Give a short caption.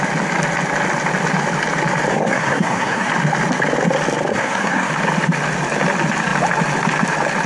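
Underwater ambience picked up by a camera in its waterproof housing: a steady hiss with scattered irregular clicks and pops.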